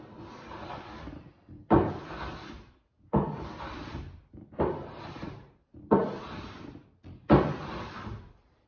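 Hand plane taking repeated strokes along a plywood edge, about one every second and a half, each stroke starting sharply and tailing off.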